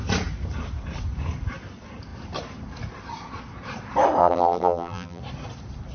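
Young XL bully dogs playing together on grass, with one loud bark about four seconds in.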